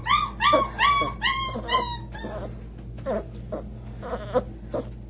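A puppy almost five weeks old whimpering in a quick run of high, arched cries, about three a second, each dipping a little lower. The cries stop about halfway through, leaving only faint clicks and rustles.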